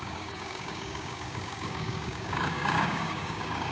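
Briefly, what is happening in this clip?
Fiat 480 tractor's three-cylinder diesel engine running steadily under load while driving a front-mounted wheat reaper.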